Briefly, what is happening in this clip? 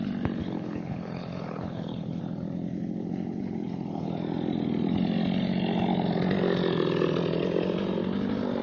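Gas chainsaw revving in a series of rising and falling blips.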